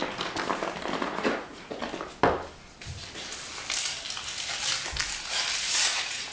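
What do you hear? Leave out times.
Plastic rustling and crinkling as a bag and a bubble-tea straw's plastic wrapper are handled.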